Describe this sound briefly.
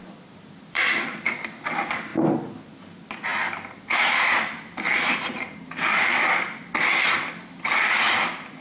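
Small round objects being slid and shuffled by hand across a wooden tabletop.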